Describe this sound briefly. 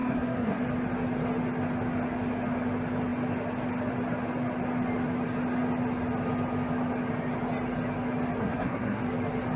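A steady mechanical drone with a constant low hum.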